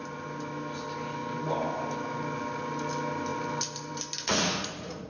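Tensile testing machine running steadily with a hum as it pulls new MOTM tubular nylon webbing held in weblocks. About three and a half seconds in come a few sharp cracks, then a loud bang as the webbing breaks at about 28 kN.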